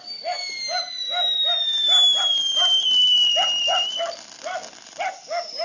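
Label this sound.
dog, firework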